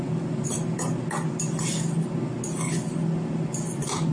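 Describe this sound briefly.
Cutlery clinking and scraping against a stainless steel bowl as couscous is stirred, in many short, irregular clicks.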